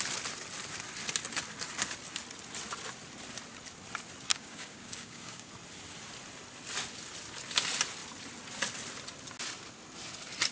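Leaves and plant stems rustling and crackling as hands push through and pick at dense undergrowth, in irregular short snaps that thin out near the end.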